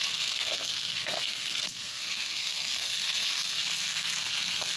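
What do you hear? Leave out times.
Fatty bacon sizzling in a skillet over a campfire, rendering its grease.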